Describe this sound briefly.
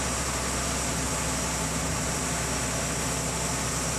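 2013 Freightliner 108SD vacuum truck with its Vactor boom raised, running steadily.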